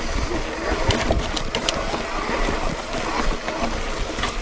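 Canyon Exceed CF SLX hardtail mountain bike rolling over a wet, rocky dirt track: a steady rush of tyre and wind noise on the microphone, with a few sharp clicks and rattles as it goes over stones.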